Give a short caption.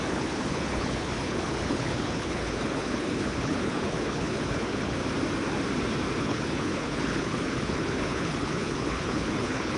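Muddy floodwater from an overflowing creek rushing across a street, a loud, steady rush of water.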